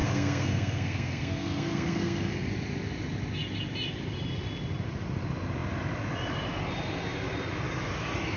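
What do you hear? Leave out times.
Busy road traffic: engines running past.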